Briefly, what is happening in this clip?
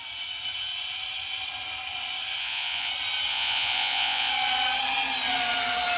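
Electric motors and propellers of a home-built VTOL RC plane in flight: a high whine whose pitch wavers up and down with the throttle.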